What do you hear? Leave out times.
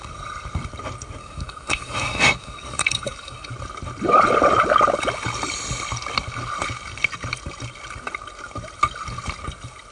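Seawater sloshing and gurgling around a camera floating half-submerged at the surface, with a low rumble underneath.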